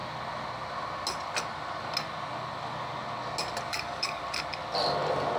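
Carbide milling cutter on a milling machine cutting into a case-hardened steel pin: steady spindle and cutting noise with sharp clicks as the cutter chips at the hard case. About four and a half seconds in, the cutting turns louder and steadier as the cutter breaks through the case into the soft steel beneath.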